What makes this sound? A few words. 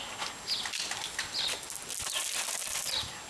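water spray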